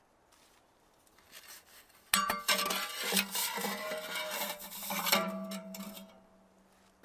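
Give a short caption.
Steel stovepipe sections scraping and clanking against each other as they are slid together and fitted, with a ringing metal tone under the scraping.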